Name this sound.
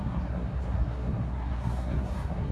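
train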